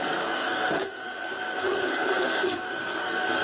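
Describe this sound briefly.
Agarbatti making machine running with a steady motor whine.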